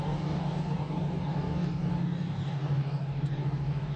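Steady low drone of a BMW 135i's N55 turbocharged straight-six at highway cruise, heard inside the cabin over tyre and wind noise. The drone drops slightly in pitch about three seconds in.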